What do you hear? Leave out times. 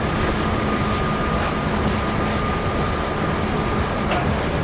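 Running noise inside a JR 213 series electric train's motor car (KuMoHa 213-3) on the move: a steady rumble of wheels on rail with a constant high whine and low hum.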